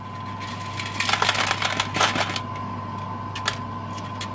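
Dried chicken of the woods mushroom slices clicking and rattling as a hand brushes them off a plastic dehydrator tray into a plastic tub, with a busy flurry of clicks between about one and two and a half seconds in and a few single clicks later. A steady low hum runs underneath.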